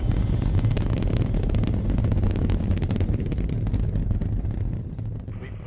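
Rocket engines just after liftoff: a loud, deep rumbling roar full of crackle, fading away over the last second or so.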